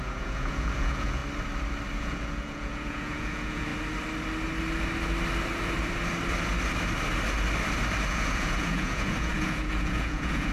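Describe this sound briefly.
Yamaha motorcycle's engine running under wind rush on a helmet-mounted camera while riding.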